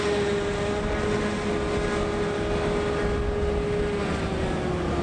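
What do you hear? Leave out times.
CLAAS Jaguar 980 self-propelled forage harvester running under load while chopping corn: a steady machine whine over a deep hum.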